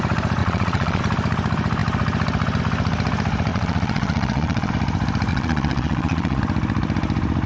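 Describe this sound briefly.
Two-wheel hand tractor's single-cylinder diesel engine running steadily under load as it drags a levelling board through paddy mud.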